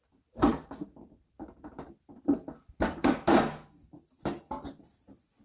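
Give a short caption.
Steel quarter panel being slid into position on the body and clamped: irregular knocks and clunks of sheet metal and clamps.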